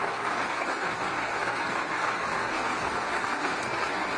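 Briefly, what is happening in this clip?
Audience applauding, a steady round of clapping that holds at an even level.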